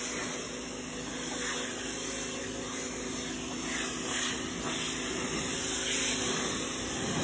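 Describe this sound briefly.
Pressure washer spraying a car's steel wheel and door panel: a steady hiss of the water jet over the even hum of the washer's pump.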